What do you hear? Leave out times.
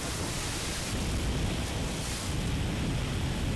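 Loud, steady hiss of static from an analog FPV video link's audio channel, with a few brief surges of louder hiss.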